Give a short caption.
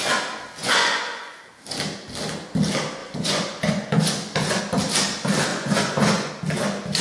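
Filling knife scraping and spreading undercoat plaster over a ceiling: repeated sweeps of the blade with many short taps and knocks as it is worked into the holes.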